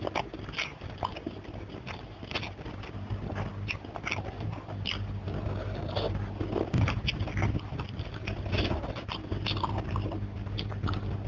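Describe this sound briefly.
Close-miked chewing and biting of a mouthful of rice, fish and raw green vegetables eaten by hand, with crunches and many sharp, wet mouth clicks, over a steady low hum.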